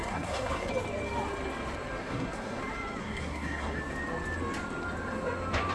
Bd du Dr Jules Pouget, Le Touquet-Paris-Plage, France - Le Touquet - manège
Le Touquet
Sur le front de mer
Ambiance du manège.